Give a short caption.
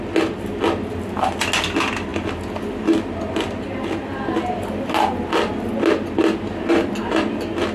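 Close-miked biting and crunching of dry, semi-roasted clay chunks: a string of sharp, irregular crunches.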